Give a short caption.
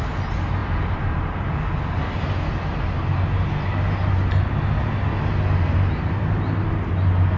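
Steady low rumble inside an Emirates Air Line cable car gondola travelling along its cable, swelling slightly a few times.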